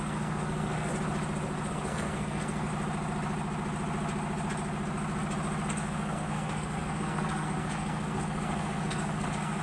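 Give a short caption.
Motorised corn sheller running at a steady speed: the stationary engine and the threshing machine it drives make a constant, unchanging mechanical drone.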